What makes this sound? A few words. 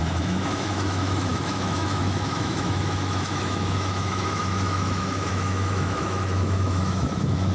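combine harvester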